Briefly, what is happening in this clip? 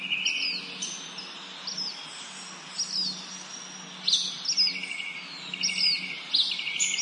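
Small songbirds singing without pause: quick high chirps that sweep downward, mixed with buzzy trilled phrases, over a faint low steady hum.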